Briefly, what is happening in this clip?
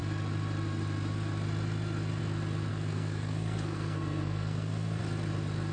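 1953 Farmall Cub's four-cylinder flathead engine running at a steady speed as the tractor drives, heard close up from on board the tractor.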